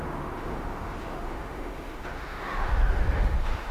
leipzig lindenau, guthsmuthsstraße
In der guthsmuthsstraße, aufgenommen vom autodach aus auf dem parkplatz am straßenrand. anwohner und autos.
31 August 2011, 17:30